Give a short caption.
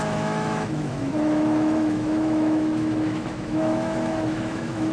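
Race car engine heard from inside the cabin, under hard acceleration.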